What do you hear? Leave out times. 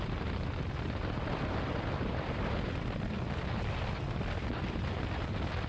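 Steady rumble of a motorcycle under way, the engine running at an even pace under wind buffeting on the microphone.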